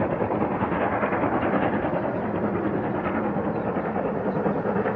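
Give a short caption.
German class 01 two-cylinder Pacific steam locomotive 01 202 working a passenger train under steam, its exhaust and running noise merging into a steady sound.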